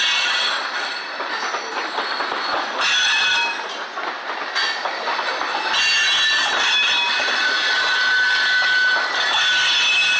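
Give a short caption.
Freight cars (covered hoppers) rolling past on the rails, their steel wheels squealing in high, thin tones that come and go over the steady rolling noise.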